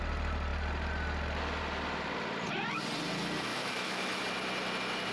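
Wood-Mizer LT40 sawmill's engine running steadily, with a short rising whine about two and a half seconds in.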